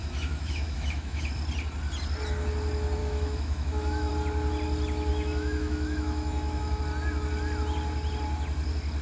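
Low rumble of a passenger train rolling away along the track, with a long, distant two-tone train horn held for several seconds from about 2 s in, and birds calling over it.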